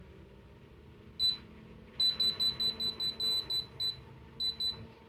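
Control-panel beeps from a Bodega TW35 dual-zone car fridge as its touch buttons are pressed to set the compartment temperatures. It gives a single beep, then a quick run of about nine, then two more near the end.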